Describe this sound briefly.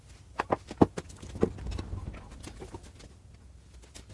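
Solid Angelim Amargoso wood knocking and tapping as a doweled table panel is handled and fitted against the table frame.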